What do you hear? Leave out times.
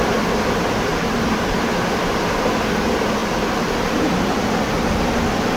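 A steady, loud rushing noise, even from low to high pitch, with no distinct knocks, clicks or tones.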